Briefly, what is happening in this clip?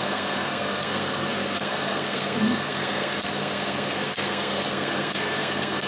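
Eating by hand: fingers mixing and squishing rice and pork adobo on a plate, and chewing, with a few scattered soft clicks and smacks over a steady low hum.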